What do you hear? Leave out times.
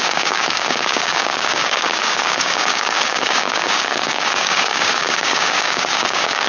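Steady rain falling, a dense, even patter of many small drop impacts.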